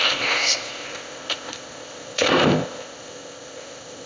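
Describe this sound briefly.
A door being handled: a few quick clicks and knocks.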